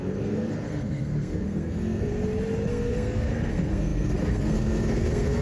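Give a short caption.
BMW M5's twin-turbo 4.4 V8 heard from inside the cabin on a drag-strip launch.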